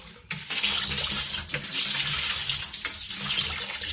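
Water streaming from the reducer-narrowed spout of a homemade PVC hand pump and splashing into a bucket of water as the plunger is worked. The flow sets in about a second in and then runs as a steady, splashy hiss.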